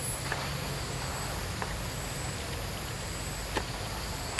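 Outdoor tree-canopy ambience: a steady high-pitched insect drone over a low rumble, with a few faint clicks.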